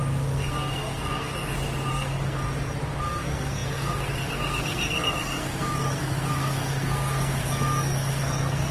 Yonghe, New Taipei City - Road construction